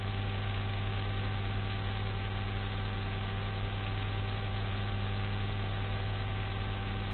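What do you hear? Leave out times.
Steady electrical mains hum from the camera's audio feed, a deep drone with several fainter steady tones above it, over a constant hiss.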